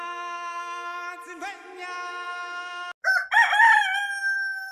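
Rooster crowing once, starting about three seconds in: a loud call that rises, holds and trails off. Before it, a steady held tone with many overtones cuts off suddenly.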